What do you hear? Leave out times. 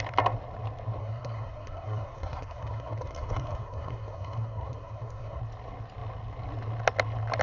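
Cyclocross bike ridden over bumpy grass, heard through a camera mounted on the bike: a continuous rumble and rattle from the tyres and frame, with scattered sharp knocks.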